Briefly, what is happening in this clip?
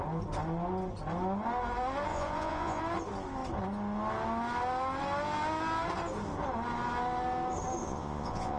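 Rally car's engine heard from inside the cabin, revving hard up through the gears with quick upshifts. It drops off for corners and pulls again, several times over.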